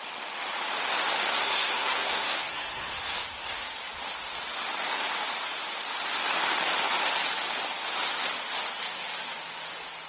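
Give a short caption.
Steady rain.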